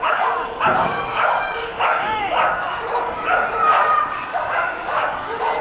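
Flyball dogs barking repeatedly, about two barks a second, with people's voices mixed in.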